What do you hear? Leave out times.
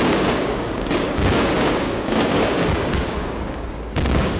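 Loud aerial firework shells bursting in a rapid, nearly continuous barrage of bangs and crackles.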